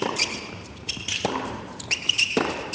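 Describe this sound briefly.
Tennis rally on an indoor hard court: repeated racket strikes on the ball and ball bounces, with shoe squeaks.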